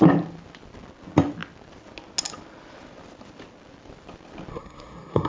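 Tyre levers prying a car tyre's bead over the wheel rim: four separate knocks and scrapes spread over several seconds, the first one the loudest.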